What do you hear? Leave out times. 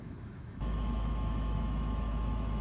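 Wind rumbling on the microphone.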